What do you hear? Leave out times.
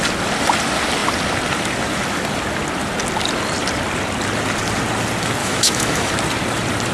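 Outdoor beach ambience: steady wind and light water noise along a calm, shallow shore.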